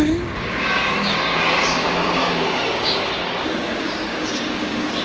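Steady outdoor city ambience, a wash of distant traffic, with a few faint bird chirps scattered through it.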